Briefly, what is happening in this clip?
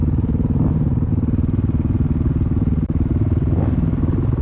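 Dirt bike engine running, its pitch shifting up and down with the throttle.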